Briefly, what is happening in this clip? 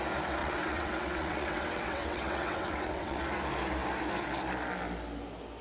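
A pack of Gen 7 NASCAR Cup cars, pushrod V8 engines, accelerating past in a loud, dense mass of engine noise.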